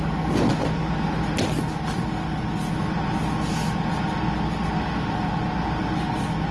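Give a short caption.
Steady mechanical hum of room machinery.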